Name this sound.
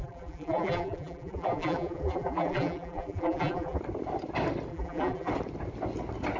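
excavator tracks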